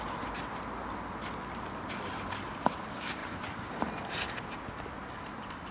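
Pool chlorine tablets and brake fluid reacting in a plastic cup, giving off a steady hiss as the mixture fumes just before self-ignition. Two sharp clicks or pops come about two and a half and three and a half seconds in.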